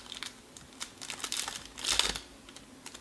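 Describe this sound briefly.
Foil trading-card pack wrapper crinkling and tearing as it is opened by hand.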